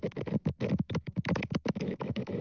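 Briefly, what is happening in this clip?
Strong storm wind buffeting an outdoor camera microphone: a steady rushing rumble with frequent sharp crackles and pops.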